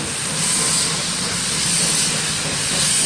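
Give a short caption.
Ol12-7 steam locomotive approaching at low speed.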